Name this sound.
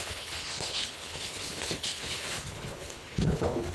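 footsteps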